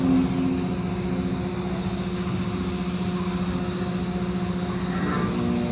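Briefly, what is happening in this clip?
Automatic car-wash machinery running, heard from inside the car's cabin: a steady, pulsing mechanical hum as the spinning wash brushes pass over the car.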